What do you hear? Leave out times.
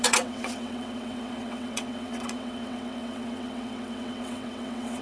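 Metal combination square being handled against a flat steel bar on a wooden bench.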